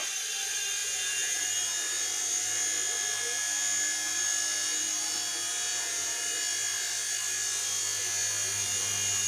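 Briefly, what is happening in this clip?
Small indoor RC helicopter flying: its electric motor and rotor give a steady high-pitched whine and buzz.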